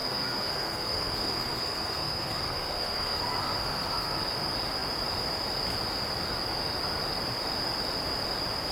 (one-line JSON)
{"title": "達保農場, 達仁鄉, Taitung County - Early morning in the mountains", "date": "2018-04-06 05:04:00", "description": "Early morning in the mountains, Insect noise, Stream sound, Birds sound\nZoom H2n MS+XY", "latitude": "22.45", "longitude": "120.85", "altitude": "241", "timezone": "Asia/Taipei"}